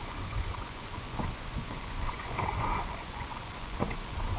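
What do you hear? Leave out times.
Plastic kayak gliding on a calm river: faint water lapping against the hull, with a few soft knocks now and then.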